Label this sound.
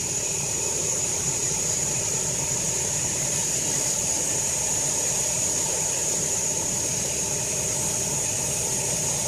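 impact wrench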